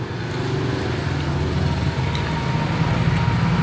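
Road traffic: a motor vehicle's engine running close by, a low rumble that grows louder toward the end.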